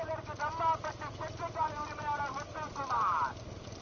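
A voice talking fast and continuously, over a steady low rumble of motorcycle engines.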